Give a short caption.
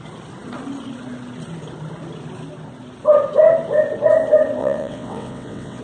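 An animal's high-pitched calls.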